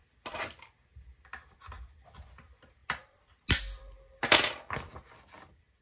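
Paper being worked through a planner hole punch: scattered clicks and paper handling, with a sharp knock about three and a half seconds in and another just after it.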